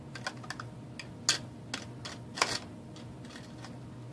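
Light clicks and clinks of metal tweezers against small metal battery terminals and a clear plastic tub as the terminals are picked out, about a dozen short taps with the loudest about one and a half and two and a half seconds in.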